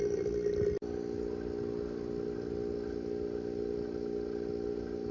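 Refrigeration vacuum pump running steadily, evacuating the AC system, with the vacuum nearly reached. Two sharp clicks right at the start, and the hum drops out for an instant just over half a second in.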